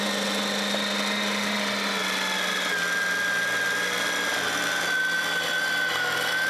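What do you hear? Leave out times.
Electric meat grinder running steadily under load as venison chunks are fed in and ground, a constant high whine over its motor hum.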